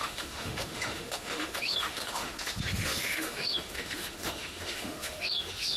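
Close, wet mouth noises of people eating oxtail by hand: irregular chewing, lip smacking and sucking meat off the bone. Short bird chirps sound a few times in the background.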